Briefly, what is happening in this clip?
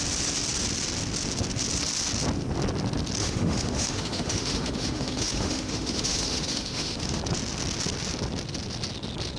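Wind buffeting the microphone of a moving motorcycle in gusts, over the steady hum of its engine.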